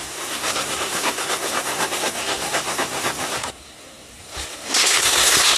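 Hot frying oil sizzling and crackling around a batch of round donut balls as a wire skimmer basket lifts them out of the pan. After a brief quiet gap, a louder rustling crackle comes as the batch is tipped from the wire basket onto a paper-lined counter.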